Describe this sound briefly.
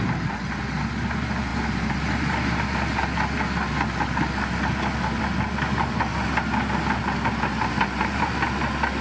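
Shantui crawler bulldozer's diesel engine running steadily under load as the dozer pushes a heap of soil with its blade, with a fast clatter running through the engine note.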